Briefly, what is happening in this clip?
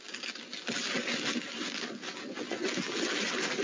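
Barn owl moving about in a wooden nest box: irregular scratching and scraping on the wood and in the shavings.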